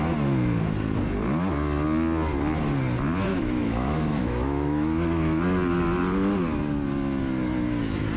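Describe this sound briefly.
2023 Kawasaki KX250's four-stroke single-cylinder engine being ridden hard, its pitch rising and falling again and again as the rider accelerates and backs off the throttle.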